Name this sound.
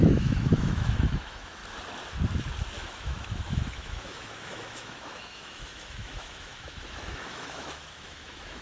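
wind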